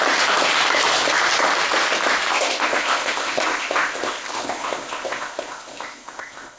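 Audience applauding at the close of a talk; the clapping thins out and dies away toward the end.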